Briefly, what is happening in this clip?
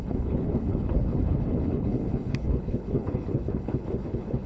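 Wind buffeting the camera's microphone in a steady low rumble.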